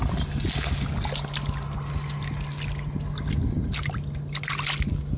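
Hands splashing and squelching in shallow muddy water while feeling for fish, with a few short splashes, over a steady low hum.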